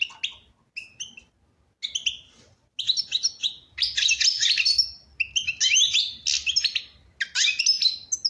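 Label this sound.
goldfinch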